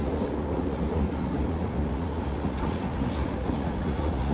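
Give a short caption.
Soo Line 1003, a 2-8-2 Mikado steam locomotive, running with its train; wheels click over the rail joints.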